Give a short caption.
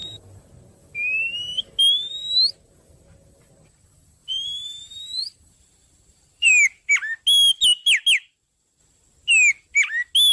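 Oriental magpie-robin (kacer) calls used as a trapping lure.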